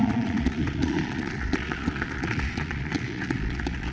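Scattered applause from a small seated audience, irregular claps slowly dying down.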